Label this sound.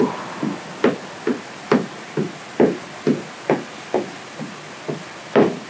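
squeegee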